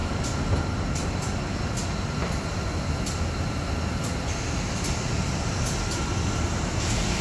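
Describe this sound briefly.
DMC Unisand K wide belt sanding machine running with wooden boards feeding through on its conveyor: a loud, steady mechanical rumble with a faint, steady whine.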